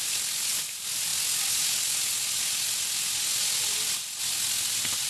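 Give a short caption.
Pork belly sizzling in a hot ridged grill pan as the pieces are laid in with tongs.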